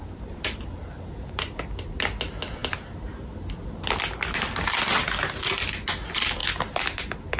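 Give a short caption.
A run of light clicks and taps, like typing.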